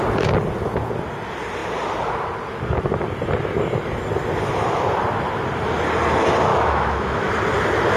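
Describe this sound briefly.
Diesel engines of a Volvo EC360B crawler excavator and a Volvo articulated dump truck working as the excavator digs and loads soil.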